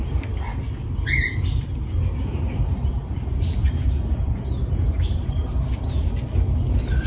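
Sun conures giving a few short, sharp chirping calls, the loudest about a second in and again near the end, with softer chirps between, over a low steady rumble.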